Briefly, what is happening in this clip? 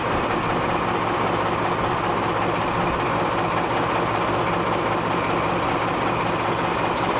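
Class 14 diesel-hydraulic locomotive running on the move, heard from beside the cab.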